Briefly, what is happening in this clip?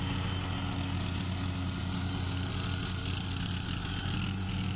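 Castlegarden XT190HD lawn tractor's engine running steadily while mowing, its note shifting slightly a couple of times.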